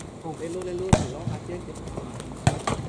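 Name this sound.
volleyball rally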